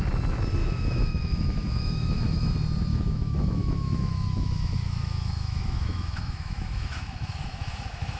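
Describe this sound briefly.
Honda Click 125i scooter's single-cylinder engine and belt drive running at road speed, with wind noise.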